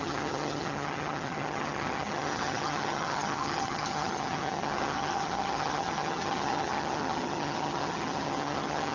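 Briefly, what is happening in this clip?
Go-kart engine heard onboard while racing, its pitch climbing on the straights and dropping back into the corners several times, over a steady rush of engine and track noise.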